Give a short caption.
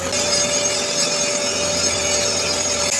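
Angle grinder grinding on a carbon steel pipe weld, alternating with stretches of the crackle of a stick-welding arc, over a steady machine hum.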